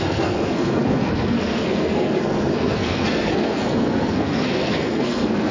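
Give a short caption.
Double-stack container well cars of an intermodal freight train rolling past: a loud, steady rumble of steel wheels on the rails.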